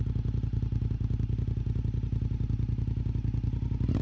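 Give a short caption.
2002 Honda RC51's 999 cc V-twin, through an Erion Racing aftermarket muffler, idling warmed up with the fast idle lever at the normal run position.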